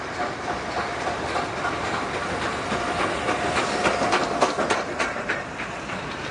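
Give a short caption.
British-built 4-6-0 steam locomotive working a passenger train past at close range. Regular exhaust beats come first.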